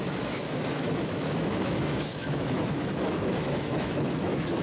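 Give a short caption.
Freight train passing over a steel railroad bridge: a steady rolling rumble with wheels clattering on the rails and high wheel squeal at times.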